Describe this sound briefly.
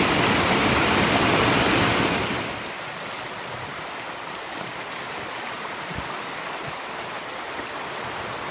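Mountain stream running over stones, a steady rush of water.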